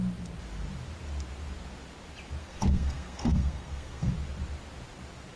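Two sharp knocks about half a second apart, each with a short ringing tail, then a lighter third, over a low rumble. They come as the angler sets the hook from an aluminum boat, the rod loading up against a fish.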